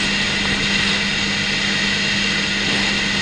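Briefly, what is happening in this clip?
Cotton fabric being handled and pulled.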